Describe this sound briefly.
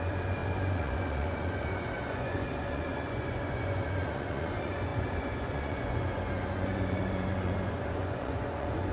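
New Taipei Metro Circular Line train running on its elevated track and slowing into a station: a steady rumble of wheels on rail under a low hum, with a faint motor whine that slowly falls in pitch as the train brakes.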